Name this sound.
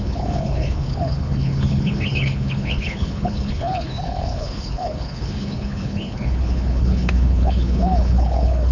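dove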